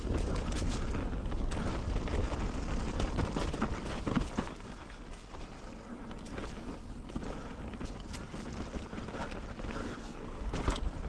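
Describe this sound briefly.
Merida One-Sixty full-suspension mountain bike descending a dirt trail: knobbly tyres rolling over dirt, leaves and stones, with frequent rattles and knocks from the bike over roots and rocks. Wind rumbles steadily on the chest-mounted microphone.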